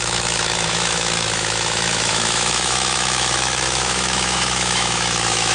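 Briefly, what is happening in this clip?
Loud, steady engine-like running sound with a low hum as the toy tractor hauls a trolley of stones.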